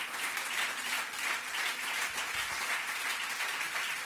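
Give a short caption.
Audience applauding at length.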